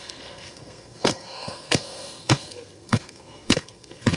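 Six sharp knocks, starting about a second in and coming a little under two a second, as a chunk of log is banged down onto the back of a survival shovel's axe head wedged in a small log, batoning the blade down through the wood.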